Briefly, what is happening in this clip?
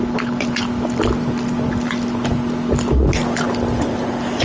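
Close-miked eating of ramen noodles with melted cheese and sausage: wet chewing and lip smacks.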